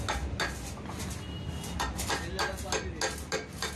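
Sharp metallic clinks and taps of steel bushings being handled and seated in the steel mounting bracket of a hydraulic breaker hammer, a couple early and then a quicker run of about eight in the second half.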